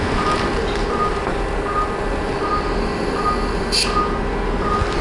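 Operating-room patient monitor beeping steadily, a short single-pitch pulse-oximeter tone about every three-quarters of a second, one beep per heartbeat, over a steady hum of theatre equipment. A brief hiss sounds a little past the middle.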